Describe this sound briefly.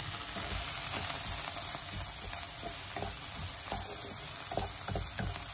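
Chopped vegetables and corn sizzling steadily in hot oil in a pan, with a spatula stirring and scraping now and then.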